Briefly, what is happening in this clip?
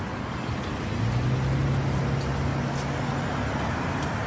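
Steady street traffic noise.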